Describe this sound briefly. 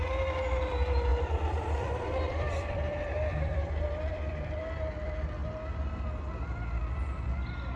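Whine of a Traxxas TRX-4 1/10-scale crawler's brushed Titan 550 motor and geartrain as it drives.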